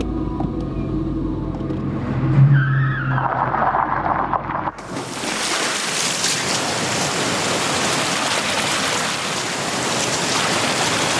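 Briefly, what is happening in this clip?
A car plunging into the sea.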